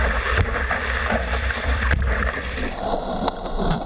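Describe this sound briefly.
Seawater splashing and rushing close around a surfboard-mounted action camera, with a heavy low rumble of water and wind on the microphone.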